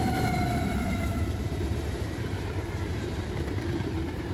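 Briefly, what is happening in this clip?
Freight train of tank cars and covered hoppers rolling past.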